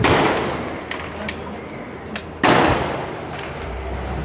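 Two gunshots about two and a half seconds apart, each loud and sudden with a long echoing tail, over the steady chirping of crickets.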